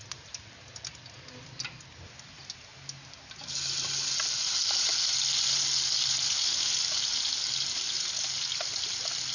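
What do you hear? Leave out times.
Chopped red chilies and tomatoes frying in hot oil in an aluminium pot, stirred with a spoon.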